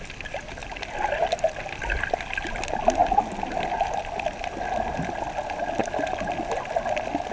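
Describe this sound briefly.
Muffled underwater water noise from a swimming snorkeler.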